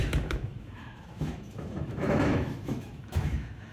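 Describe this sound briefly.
Bare hands slapping a large lump of terra cotta clay being dry centred on a pottery wheel, without water.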